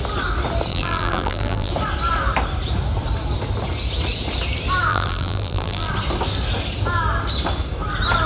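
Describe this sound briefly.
Crows cawing repeatedly, short falling calls one after another, over a steady low rumble of outdoor background noise.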